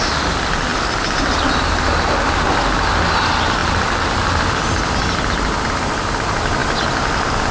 Poznan, balcony - crickets and lawn mower
a whole field behind the apartment building swarmed with crickets. a lawn mower to the right. morning city ambience.